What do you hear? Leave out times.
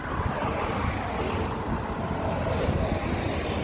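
Road traffic passing close by on a highway: cars and trucks going past one after another, the tyre and engine noise swelling and fading several times over a steady low rumble.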